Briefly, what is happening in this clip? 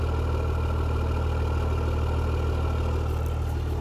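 Caterpillar 3406B inline-six diesel idling steadily, with a low, even note. It is running with a freshly installed exhaust manifold and no exhaust leak audible.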